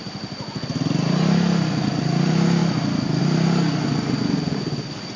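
Small motor scooter engine ticking over, then from about half a second in revving up and easing off several times as the scooter moves slowly along, its pitch rising and falling with each swell.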